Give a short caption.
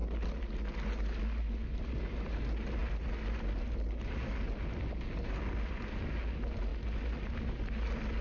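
Wind buffeting the action camera's microphone as a bike rolls down a rocky trail, over the steady crunch and rattle of its knobby tyres on loose gravel.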